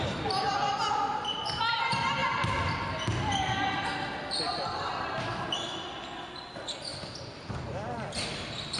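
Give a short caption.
A basketball bouncing on a wooden sports-hall floor during play, with indistinct players' and onlookers' voices, echoing in a large hall.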